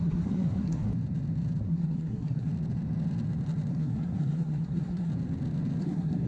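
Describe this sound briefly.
Steady low rumble of a Boeing 777-300ER's economy cabin in cruise: engine and airflow noise.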